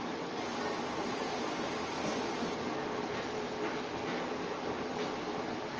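Steady whir of a kitchen ventilation fan with a faint low hum, and a few faint light clicks scattered through it.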